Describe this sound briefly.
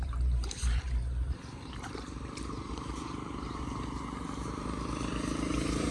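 A low rumble with knocks.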